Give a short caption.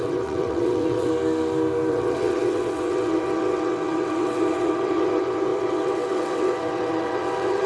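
Steam locomotive's chime whistle blowing one long, unbroken chord of several notes at once.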